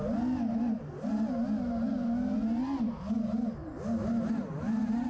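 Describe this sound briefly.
Racing quadcopter's brushless motors (Emax RS2205 2300 kV) spinning 5-inch tri-blade props in flight: a loud buzzing whine whose pitch rises and falls constantly with the throttle, with several short dips in loudness.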